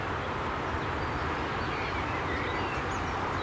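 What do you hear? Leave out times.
Steady roar of nearby motorway traffic.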